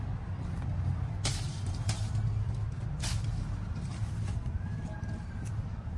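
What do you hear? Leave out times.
Steady low outdoor rumble with a few sharp snaps and crackles of dry twigs and brush being stepped through.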